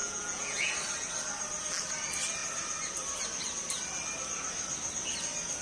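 Bird aviary ambience: scattered short chirps and calls of birds over a steady high-pitched buzz, with a few light clicks.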